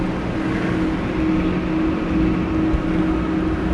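Steady low hum with a faint hiss from a running household appliance.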